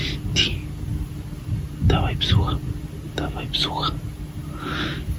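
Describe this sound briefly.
Soft, quiet whispering in short broken bits, with small rustles and clicks, over a faint steady low hum.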